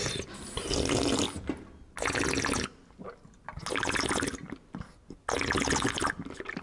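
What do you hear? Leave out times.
A person drinking from a water fountain.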